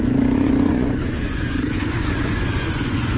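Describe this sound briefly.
Honda CRF250 trail bike's single-cylinder four-stroke engine pulling along a muddy track, its pitch rising and falling as the throttle is opened and shut.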